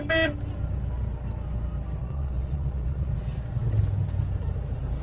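Vehicle horn giving two short beeps in quick succession, over the steady low rumble of a vehicle moving along the road.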